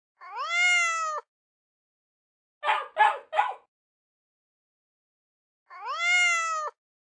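A cat meowing: one long meow that rises then falls about half a second in, three short, rough calls around two and a half seconds in, then the very same long meow again near the end, with dead silence between.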